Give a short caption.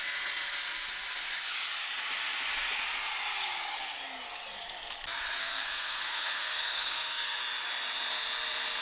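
Handheld angle grinder running steadily with its disc against a steel knife blade, a constant motor whine under the grinding hiss.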